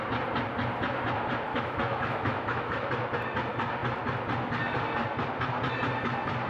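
Chinese-built SY class 2-8-2 Mikado steam locomotive No. 3025 working along, its exhaust beating quickly and evenly at about four chuffs a second. A few high steady tones sound on and off in the second half.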